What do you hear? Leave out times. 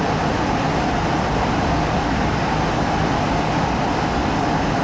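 Slow-moving BNSF grain train of covered hopper cars rolling past with a steady rumble.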